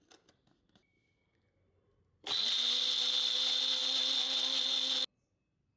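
A small personal blender's motor spins up and runs steadily for about three seconds, blending chopped onion and water into a paste, then cuts off abruptly. Before it come a few light plastic clicks as the jar is fitted onto the base.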